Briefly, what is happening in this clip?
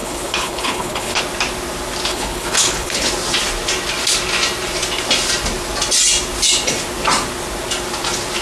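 Irregular metallic clicks and clacks of a 1950s Philips 35 mm projector being threaded with film by hand, as its sprocket roller clamps and film gate are opened and snapped shut.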